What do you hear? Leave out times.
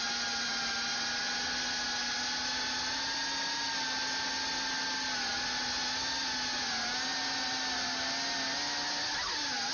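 Geprc Cinelog 35 cinewhoop FPV drone's motors and ducted propellers whining steadily at cruising throttle, heard up close through its onboard camera.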